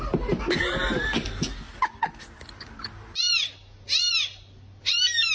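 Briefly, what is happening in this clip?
Cats meowing and yowling.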